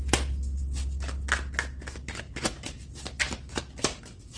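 A tarot deck being shuffled by hand: a quick, irregular run of soft card-on-card flicks and slaps.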